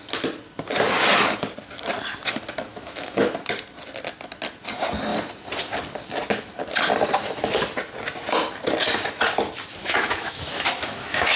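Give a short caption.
Cardboard carton being handled and opened by hand: irregular rustling, scraping and tapping of the box and its flaps.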